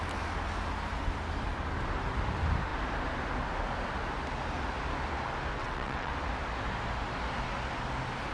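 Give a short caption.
Steady city road traffic noise.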